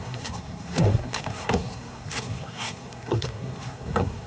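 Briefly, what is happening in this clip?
Irregular knocks, scuffs and thumps of a person shifting about in a loaded canoe and clambering out onto a rock ledge.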